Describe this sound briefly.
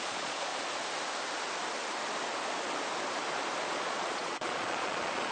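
Creek water rushing over rock ledges and small cascades into rock pools: a steady, unbroken rushing.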